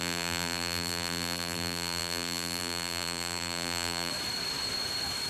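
Steady running noise of electric Flåm Railway trains passing each other on adjacent tracks, heard through an open carriage window: wheels on rail and rushing air, with a thin, steady high-pitched whine over it.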